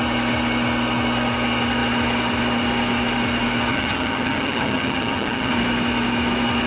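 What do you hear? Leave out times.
Emco Maximat V10 metal lathe running steadily at about 315 RPM, a constant hum with a high whine over it, as the cutting tool turns down a 2-inch metal bar.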